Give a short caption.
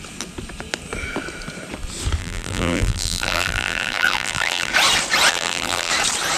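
FTX DR8 short-course RC truck with a Max8 brushless ESC and motor combo on 6S, launching hard across grass.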